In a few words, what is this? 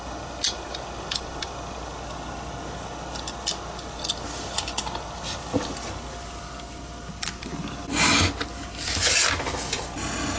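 electric screwdriver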